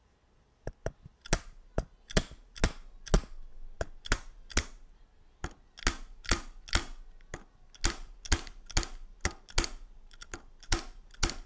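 Some thirty sharp metallic taps, about two a second, as a steel tube held as a drift is struck to drive the small upper bushing of a CrushGrind ceramic grinder mechanism into its bore in a turned metal part.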